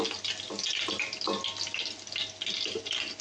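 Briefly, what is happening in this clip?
Sliced ginger frying in hot cooking oil in a pot: a crackling sizzle full of small pops.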